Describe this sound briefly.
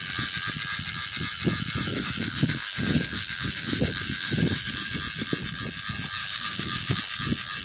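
Fishing reel being cranked to wind in a hooked fish.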